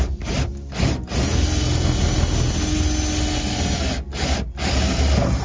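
Ridgid cordless drill boring a hole through a wooden floor plate: motor whine under the bit's cutting noise through the wood. It starts in a few short bursts, then runs steadily, with two brief pauses about four seconds in.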